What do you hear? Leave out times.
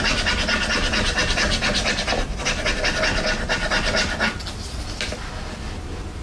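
Wooden transfer stick scraping quickly back and forth over the plastic backing sheet of a rub-on furniture transfer, a fast, even scratching.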